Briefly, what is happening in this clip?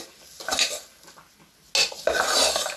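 Wooden spoon stirring fusilli, ham and mushrooms in a non-stick saucepan, with irregular knocks and scrapes against the pan.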